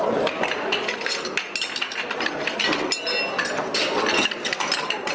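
Metal couplings of fire-brigade suction hoses clanking and clinking as the hoses are dragged out and snapped together at speed: many quick sharp knocks, a few with a short metallic ring.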